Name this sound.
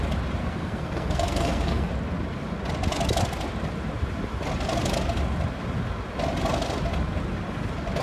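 diesel locomotive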